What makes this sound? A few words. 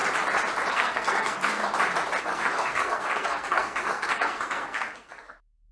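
applause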